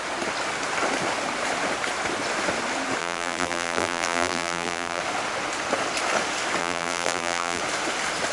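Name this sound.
water splashing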